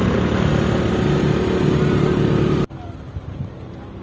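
Motor scooter engine running steadily close by. It cuts off abruptly about three seconds in, leaving a quiet outdoor background.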